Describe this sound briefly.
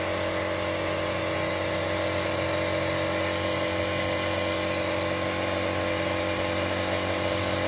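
Engine carbon-cleaning equipment running.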